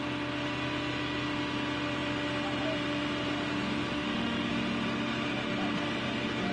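Steady engine idle from the flatbed tow truck and the Corvette on its bed, with a second, lower hum joining about four seconds in.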